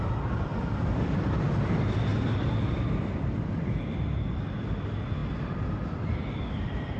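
Roller coaster train running along its steel track: a loud, steady rumble, with faint high squeals that come and go.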